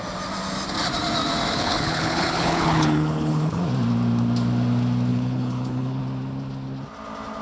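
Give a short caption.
Rally car engines driven hard on a gravel forest stage, the revs climbing and dropping in steps as gears are changed.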